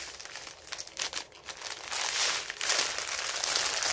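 Clear plastic bag of small bagged diamond-painting drills being handled, crinkling irregularly, busiest in the second half, with a sharp click near the end.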